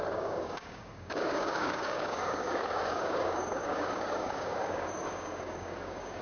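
Skateboard wheels rolling fast down rough asphalt: a steady rushing rumble that drops away briefly about a second in, then comes back louder.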